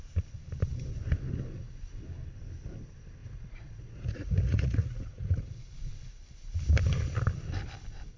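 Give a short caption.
Dry, ripe rapeseed stalks and seed pods rustling and crackling as someone pushes through the tall crop and gathers a paraglider wing and its lines, with low thumps and rumbles on the microphone.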